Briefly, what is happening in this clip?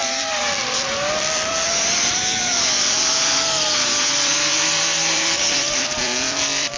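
An FPV racing drone's motors whine, the pitch wavering up and down with the throttle, over drift cars' engines revving and tyres squealing as they slide in tandem.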